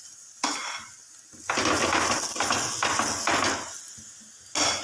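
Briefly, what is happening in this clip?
A metal spoon scraping and clinking on a hot tawa in repeated strokes as ghee is spread over a makki roti, with the ghee hissing on the griddle.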